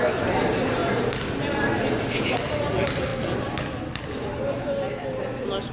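Indistinct voices chattering in a gymnasium, with a few separate sharp knocks of a basketball bouncing on the hardwood court.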